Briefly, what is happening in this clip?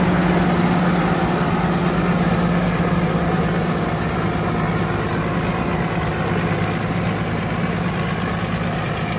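Small tracked rice combine harvester running while it cuts and threshes rice: a steady engine hum with a steady higher whine over it, growing slowly fainter as the machine moves away.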